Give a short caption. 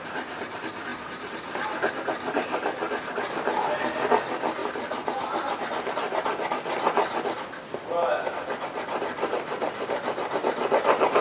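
Green colored pencil rubbing faintly on paper in quick back-and-forth shading strokes.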